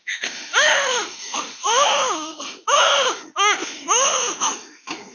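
Newborn baby, just delivered, crying in about five loud wails in a row, each rising and falling in pitch, with one short quavering cry in the middle.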